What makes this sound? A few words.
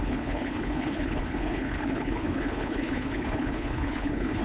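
truck engine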